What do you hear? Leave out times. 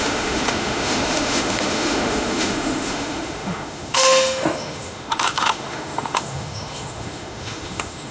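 Hatsan PCP air rifle shots.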